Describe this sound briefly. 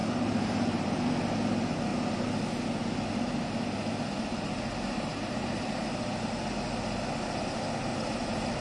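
Diesel engines of a train of EMD G22UB diesel-electric locomotives working, a steady low drone with a hum near the bottom that holds on throughout.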